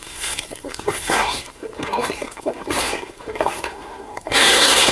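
Close-miked mukbang eating sounds: wet chewing and mouth smacking on noodles and meat, with a loud noodle slurp lasting about half a second near the end.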